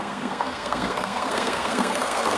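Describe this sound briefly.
Model train running on the layout's track.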